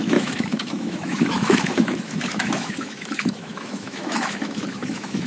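Seawater splashing and trickling off a net-covered fish trap as it is hauled up out of the sea over a boat's side, with scattered knocks and rattles of the trap's frame.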